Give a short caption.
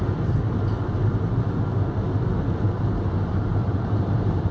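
Steady road noise inside a car cruising at motorway speed: tyre roar and engine drone with a strong low hum, heard from inside the cabin.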